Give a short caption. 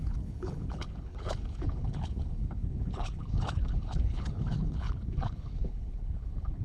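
Small waves lapping and slapping against the side of a fishing boat, with wind rumbling on the microphone.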